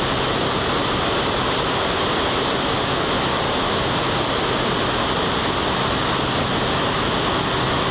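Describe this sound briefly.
Steady rush of wind over a camera mounted outside an aerobatic biplane in flight, with the engine and propeller droning underneath at a constant pitch.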